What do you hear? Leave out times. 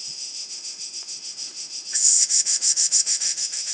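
Insects singing.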